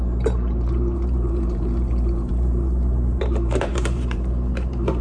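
Oat milk pouring from a carton into a large ceramic mug of coffee, over a steady low hum, with a few light knocks.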